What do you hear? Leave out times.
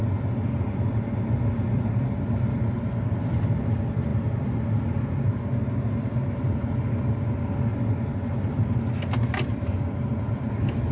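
Steady low rumble of a car's engine and tyres heard from inside the cabin while driving slowly.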